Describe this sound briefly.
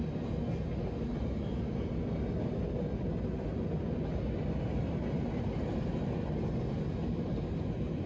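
Manifest freight train rolling past: a steady heavy rumble of wheels on the rails with clickety-clack from the freight cars.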